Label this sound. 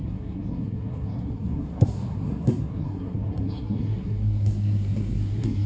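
football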